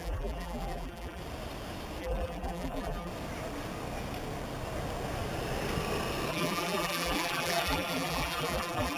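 Vintage Sóller electric tram approaching on its street track. Its running noise grows louder and brighter from about five and a half seconds in as it draws near.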